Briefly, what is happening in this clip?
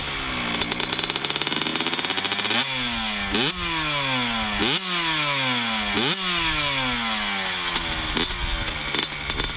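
2005 Honda CR125's single-cylinder two-stroke engine revving: several sharp rises in pitch, each falling away again as the throttle is let off.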